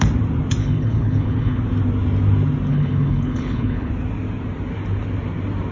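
Steady low background rumble and hum, with one sharp click about a third of half a second in and a few faint ticks later.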